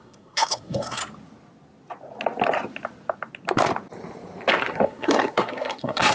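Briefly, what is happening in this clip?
Irregular metallic clicks, clinks and scrapes of hand tools and axle parts as the C-clip lock is taken out and the Dana 35 rear axle shaft is slid out of the housing.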